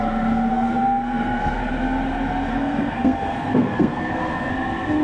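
Running sound under the floor of a JR E231-series motor car, heard from inside the car as it accelerates: the traction inverter's whine climbs in pitch in steps over the rumble of the wheels on the rails. Three short, sharp, loud sounds come a little past halfway.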